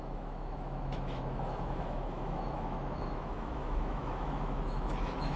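A station lift arriving: a steady low mechanical rumble with a hum, and two short high beeps about four and a half seconds in as its stainless-steel doors begin to slide open.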